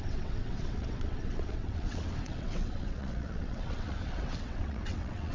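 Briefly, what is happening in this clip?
Outdoor city ambience dominated by a steady low rumble of traffic, with a few faint clicks.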